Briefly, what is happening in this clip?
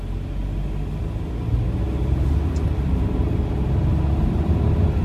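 Car pulling away from a stop.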